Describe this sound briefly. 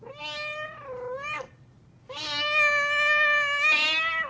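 Mother cat meowing over and over, calling for her kittens.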